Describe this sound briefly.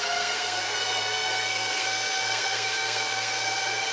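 Cooling fans of a Canaan Avalon A1166 Pro Bitcoin miner spinning up at power-on.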